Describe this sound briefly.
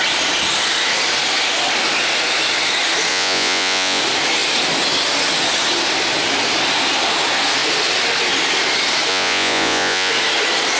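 Several radio-controlled off-road trucks racing on a dirt track, their motors and tyres making a steady, even hiss-like whir with no clear engine note.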